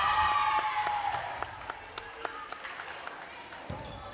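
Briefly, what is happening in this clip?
Volleyball being struck and bouncing on a gym floor during a rally, with overlapping voices of players and spectators calling out throughout.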